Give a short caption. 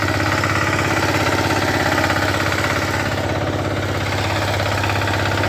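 Walk-behind power tiller's small engine running steadily under load as its rotary tines churn dry, clumpy soil.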